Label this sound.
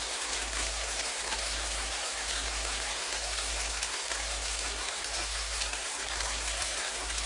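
rain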